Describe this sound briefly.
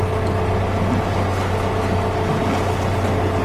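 A motorboat engine running steadily with a low hum over water noise.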